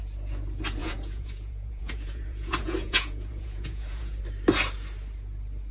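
A few short knife taps and knocks on a plastic cutting board as raw fish fillets are cut and handled, the clearest around three seconds in and just before five seconds, with quiet between them.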